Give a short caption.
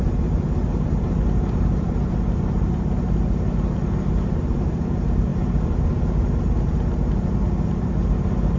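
Detroit DD15 inline-six diesel engine running steadily at about 700 rpm with its air filter off. Its injectors are being cut out one cylinder at a time in a cylinder cutout test, and each cut brings only a faint misfire: the injectors are all working.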